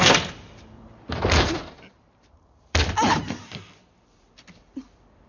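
Old wooden door being opened: three separate clunks and rattles from the latch and door, about a second and a half apart, each dying away quickly.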